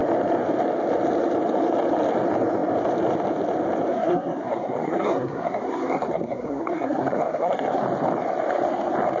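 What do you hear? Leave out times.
Skateboard wheels rolling on asphalt: a continuous gritty rumble that builds a little as the board picks up speed.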